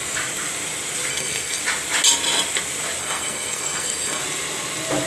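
Sliced onions sizzling gently in oil in an aluminium pressure cooker, just beginning to brown. A spoon stirs and scrapes against the pot now and then, with the sharpest knock about two seconds in.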